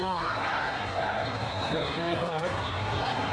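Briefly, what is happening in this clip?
Reverberant babble of many voices in a large indoor hall, with players calling out and occasional thuds of a volleyball being struck.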